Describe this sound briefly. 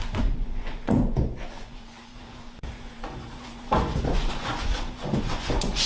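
Wooden knocks and thumps as a heavy door slab and lumber are set down and shifted on a wooden frame over a plank floor, with footsteps on the slab.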